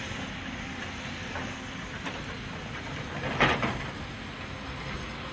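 Heavy machinery running with a steady rumble, with a short louder swell of noise about three seconds in.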